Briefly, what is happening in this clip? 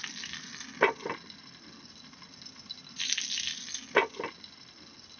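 Leaf-wrapped stuffed pomfret sizzling on a hot oiled iron pan, the hiss swelling and fading in several stretches, with a few sharp knocks from the clay lid being handled.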